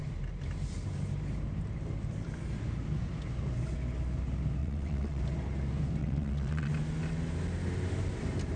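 Peugeot 106 engine and road noise heard from inside the cabin while driving, with the engine note rising steadily as the car gathers speed over the second half.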